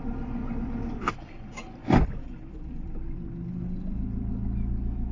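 A boat's engine running steadily at low speed, its note shifting about two-thirds of the way through. Two sharp knocks, the louder about halfway.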